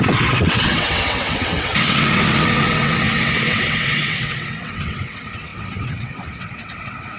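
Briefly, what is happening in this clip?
Motor traffic passing on a highway.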